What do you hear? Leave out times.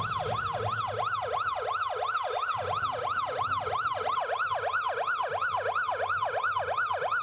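Ambulance siren in fast yelp mode.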